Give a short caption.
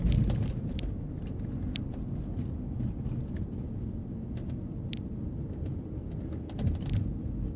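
Inside a moving car's cabin: a steady low rumble of the engine and tyres on pavement, with a few scattered light clicks and rattles.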